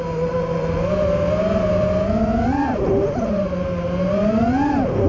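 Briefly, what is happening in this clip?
Electric motors and propellers of a small radio-controlled drone, heard from its onboard camera.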